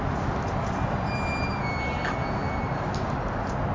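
Steady outdoor city street noise, a low rumble of traffic, with a faint high-pitched squeal from about one to three seconds in.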